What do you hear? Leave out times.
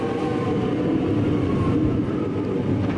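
X'trapolis electric train braking into a station, its traction motors whining in several tones that slide steadily down in pitch as it slows to a stop. Under the whine is a running rumble.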